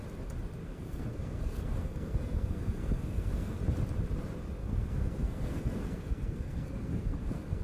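Wind buffeting the microphone of a Yamaha NMAX scooter on the move, a loud, uneven low rumble, with the scooter's engine running steadily beneath it.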